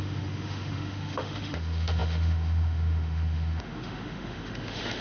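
Low, steady engine hum that grows louder and shifts in pitch a little under two seconds in, then cuts off abruptly just before four seconds in.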